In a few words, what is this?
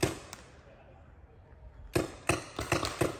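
paintball gun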